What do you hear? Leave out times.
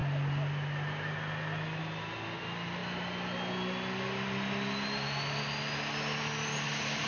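Turbocharged diesel engine of an International light pro stock pulling tractor at full throttle, pulling the sled.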